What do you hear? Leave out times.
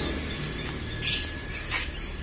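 Small birds chirping now and then: about five short, high chirps over a faint steady high whine and a low hum.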